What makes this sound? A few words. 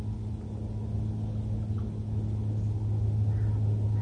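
machine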